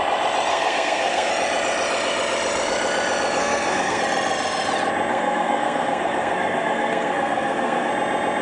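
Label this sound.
engine sound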